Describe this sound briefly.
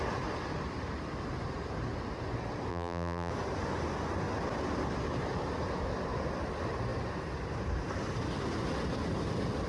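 Small waves breaking and washing up a sandy beach, the surf swelling and easing over a steady low rumble.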